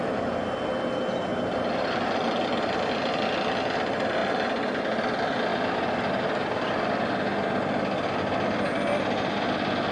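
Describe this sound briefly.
Steady engine rumble under a constant wash of noise, with no breaks or sudden events.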